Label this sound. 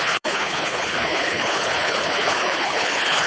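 rain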